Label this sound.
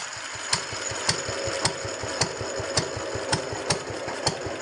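stationary engine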